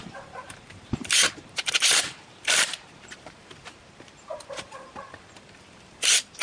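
Cordless impact driver driving screws into pine boards in short bursts, about three close together in the first half and two more near the end.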